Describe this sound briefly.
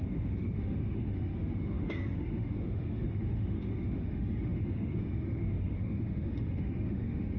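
Steady cabin roar of a Boeing 737-800 on approach with its flaps extended: the CFM56 engines and the rush of air over the airframe make an even, low noise.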